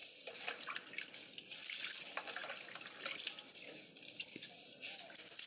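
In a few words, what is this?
water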